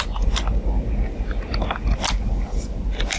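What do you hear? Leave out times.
Typing on a computer keyboard: separate key clicks at an uneven pace.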